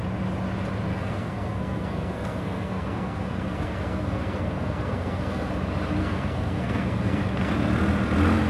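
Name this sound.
ship engine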